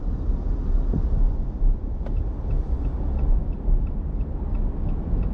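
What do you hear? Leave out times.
A car driving along a road: a steady low rumble of engine and tyres with road noise, swelling louder now and then.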